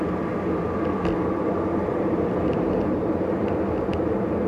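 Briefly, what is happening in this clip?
Car driving on a city road, heard from inside the cabin.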